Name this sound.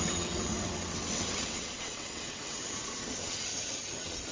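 freight train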